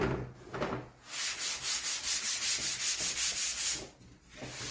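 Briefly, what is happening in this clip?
Sandpaper on a hand sanding block rubbed back and forth over body filler on a plastic Yamaha TZR250 fairing panel, in quick, even strokes: the filler being knocked back lightly by hand.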